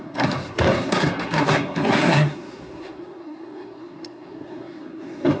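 Grill brush scrubbing the grates of a Traeger Ironwood pellet grill in several quick scraping strokes, then the grill's steady hum as it starts up, with a knock near the end.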